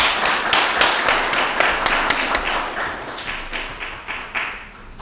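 Audience applause in a conference room, with one nearby person's claps standing out in an even rhythm, dying away near the end.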